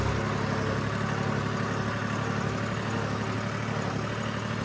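A vehicle engine running at a steady speed, over a steady rushing noise.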